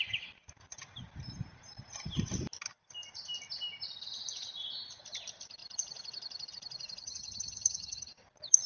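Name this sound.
songbird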